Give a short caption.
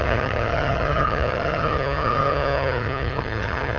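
A motor running with a whine that wavers slowly up and down in pitch, over a steady low rumble.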